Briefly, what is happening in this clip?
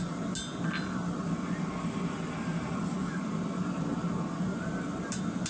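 Hand hammer striking a red-hot wheat-twist bar on an anvil, drawing it out.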